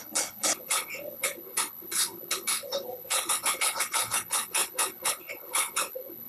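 Kitchen knife chopping an onion on a cutting board: a string of light, sharp taps, spaced out at first and then quicker, about four a second, in the second half before stopping.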